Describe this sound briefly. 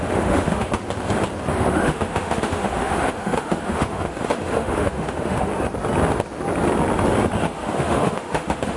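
Aerial fireworks shells bursting in quick succession, a continuous rumble of overlapping booms and crackles with no pause.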